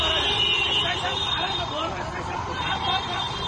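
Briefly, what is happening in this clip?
Raised, agitated men's voices arguing close by over a steady rumble of street traffic.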